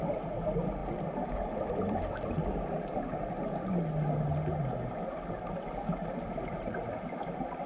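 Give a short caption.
Muffled underwater noise heard through a diving camera's housing: a dense low rumble of water.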